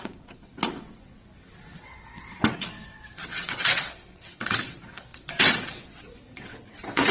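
Scattered sharp clicks, knocks and short metallic clatters from router parts being handled and fitted: the edge guide's steel rods and the metal base plate. The loudest knock comes about five and a half seconds in, and the router's motor is not running.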